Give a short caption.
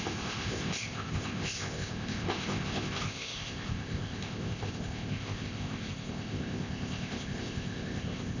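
Freight cars rolling past close by: tank cars, covered hoppers and boxcars with their steel wheels clattering over the rail joints in a steady, loud rumble with scattered clicks.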